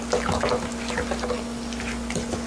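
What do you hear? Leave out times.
Wooden spoon stirring a thick, wet chili-pepper seasoning paste in a stainless steel pan: soft wet squelching with scattered light scrapes and taps against the pan. A faint steady hum runs underneath.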